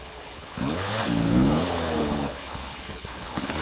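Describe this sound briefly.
Enduro dirt bike engines revved hard under load in repeated bursts, pitch rising and falling, as the bikes struggle up a steep muddy slope.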